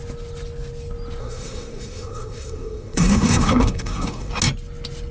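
After a quiet stretch over a faint steady hum, metal cutlery clatters into a plastic cutlery tray about three seconds in, followed by one more sharp clink about a second and a half later.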